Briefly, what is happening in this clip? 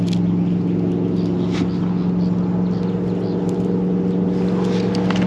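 A boat motor running with a steady hum.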